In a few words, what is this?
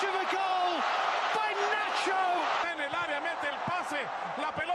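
commentator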